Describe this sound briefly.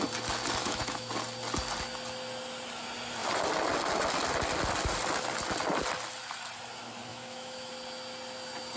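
Vacuum cleaner motor. It starts with a low, pulsing hum.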